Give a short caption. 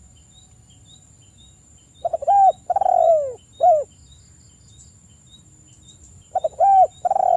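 Spotted dove cooing.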